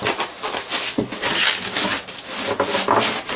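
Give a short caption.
Polystyrene foam packing blocks rubbing and scraping against a cardboard box and a plastic bag as a boxed LCD monitor is worked out by hand: an irregular run of scrapes and rustles.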